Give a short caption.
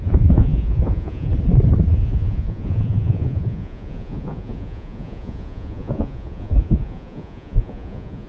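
Strong gusty wind buffeting the camera microphone, with rumbling gusts that swell and ease several times over heavy surf breaking on the rocks below.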